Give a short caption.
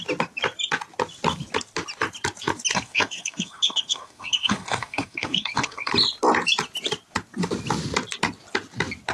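Aseel chicks peeping in short high chirps while beaks tap rapidly at grain in a plastic feeder. An adult hen clucks now and then.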